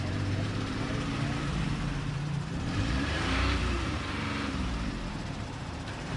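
Small engine of a mini pickup truck running at idle and revved once about two and a half seconds in, its pitch rising and falling back before it settles.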